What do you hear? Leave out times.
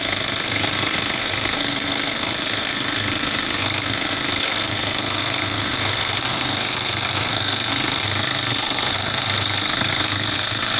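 Mamod live-steam roller running steadily, its oscillating cylinder chuffing fast, with the whir of the model lineshaft pulleys it drives by belt.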